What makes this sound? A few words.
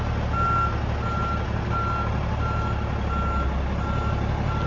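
reversing alarm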